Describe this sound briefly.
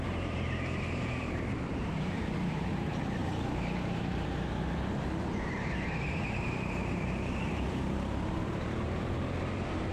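A 9 hp Pilotkart rental go-kart's engine running at racing speed, heard onboard with wind and road noise, its pitch rising and falling through the corners.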